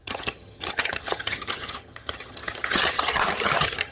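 Crinkling and rustling of a USPS Priority Mail envelope as it is handled and folded back, in short bursts that grow busier in the second half.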